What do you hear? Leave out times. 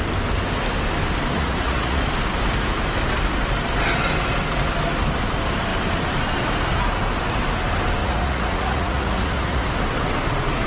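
Steady road traffic on a busy city street: a continuous low rumble of cars, taxis and vans passing.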